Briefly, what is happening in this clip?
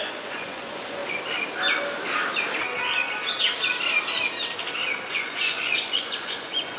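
A chorus of small birds chirping and twittering in quick, high calls.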